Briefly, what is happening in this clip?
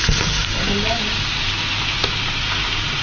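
Whole fish sizzling on a hot griddle plate.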